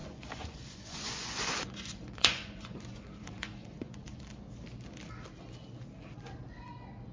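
Plastic wrap on a foam meat tray crinkling and tearing as gloved hands peel it back, with a sharp snap about two seconds in and smaller crackles after it.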